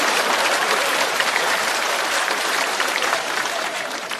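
Studio audience applauding, a dense patter of many hands clapping that slowly fades away toward the end.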